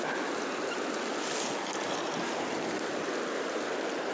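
Firehole River flowing fast past the bank: a steady wash of running water.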